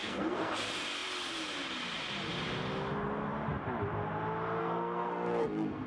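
Sports-car engines in turn: first a C7 Corvette's V8 with a falling engine note, then an Audi R8 accelerating hard. The R8's revs climb steadily for about three seconds and break off sharply near the end at a gear change, then pick up again lower.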